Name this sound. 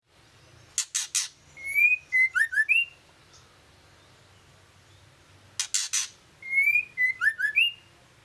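shama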